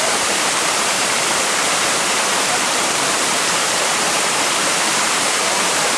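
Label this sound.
stream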